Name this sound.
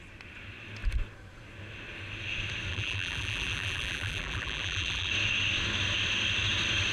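longboard wheels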